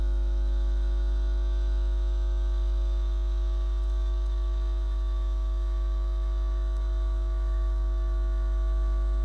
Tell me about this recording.
Electromagnetic recording during a walk below a 70 kv electric line.